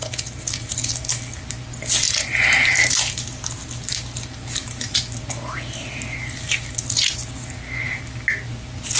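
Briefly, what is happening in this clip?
Slime being squeezed and kneaded by hand: irregular soft squelches with scattered sharp little pops and crackles.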